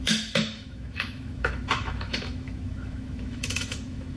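Click-type torque wrench tightening wheel lug bolts to 118 ft-lb: a string of sharp metallic clicks as the wrench breaks over at the set torque, then a short run of fast ratchet clicking near the end as the wrench is swung back.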